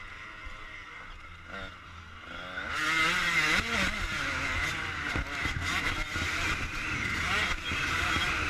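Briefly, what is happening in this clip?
KTM 85 SX two-stroke single-cylinder motocross engine revving hard under riding.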